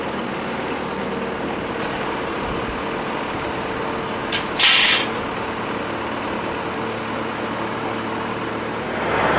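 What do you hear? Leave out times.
The crane's engine running steadily.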